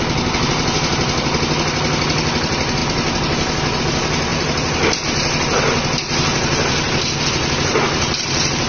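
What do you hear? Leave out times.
Engine-driven site concrete mixer, with the material hoist's machinery beside it, running continuously at a steady pace during slab concreting: a loud unbroken mechanical drone with a low hum.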